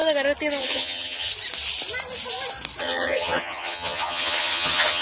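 A voice talking in two short snatches over a steady high hiss.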